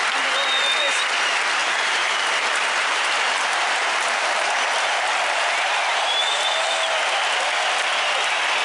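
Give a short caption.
Large concert audience applauding and cheering steadily in a big hall.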